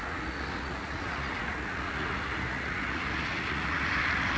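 Alco RS-11 diesel locomotives, V12 engines running, approaching with a steady low drone that slowly grows louder as the train draws near.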